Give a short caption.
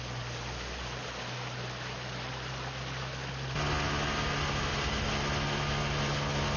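Outboard motor running steadily, driving a small boat over open water, with water and wind noise.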